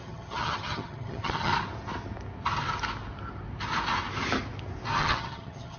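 Square crackers being set down and slid into place on a baking tray: about five short, dry scraping sounds in a row.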